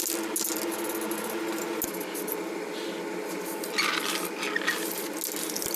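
Small workshop handling noises during spray painting of steel stove parts: a few short sharp clicks and clinks, and a brief hiss about four seconds in, over a steady low hum.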